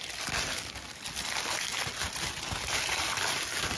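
Small plastic packets of resin embellishments crinkling and rustling as they are handled and opened, with a sharp click about half a second in.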